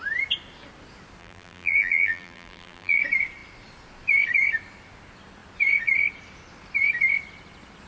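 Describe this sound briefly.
Northern mockingbird singing: a string of varied phrases, each repeated several times before switching to the next. Rapid note series come first.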